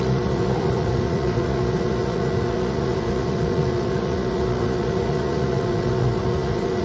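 Steady electrical hum made of several faint constant tones over a soft hiss: background room tone, with no distinct handling sounds.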